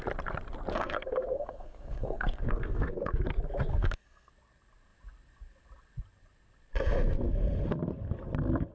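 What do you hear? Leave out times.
Muffled rushing and bubbling water heard through a camera submerged in a swimming pool, with churning air bubbles.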